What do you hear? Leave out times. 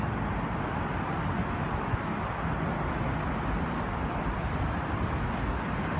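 Steady city street noise, mostly a low hum of distant traffic.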